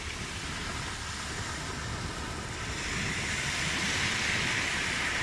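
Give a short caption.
Small waves washing onto a sandy beach, the surf noise swelling and easing.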